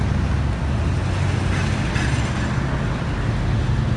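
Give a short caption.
Steady low engine rumble with traffic noise outdoors, unchanging throughout.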